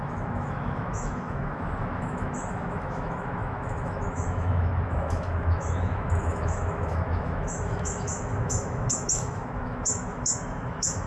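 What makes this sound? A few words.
bird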